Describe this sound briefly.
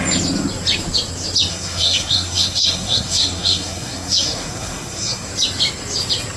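Birds chirping, many short high calls scattered through, with a few quick runs of falling notes, over a faint steady high-pitched tone.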